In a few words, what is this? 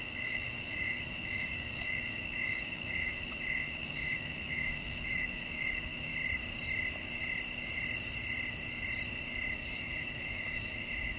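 cricket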